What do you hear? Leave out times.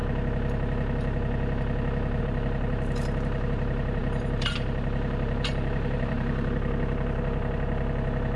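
Tractor engine idling steadily.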